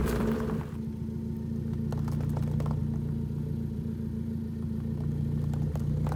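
2014 Ford Focus SE's four-cylinder engine running through a straight-piped exhaust with the muffler cut off: a loud rev dies down about half a second in, and the engine settles into a steady idle rumble.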